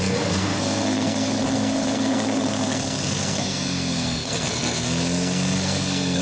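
Turbo-diesel pulling tractor engine running hard at high revs. Its pitch sags for about a second around the middle, then climbs back, and a faint high whistle falls in pitch later on.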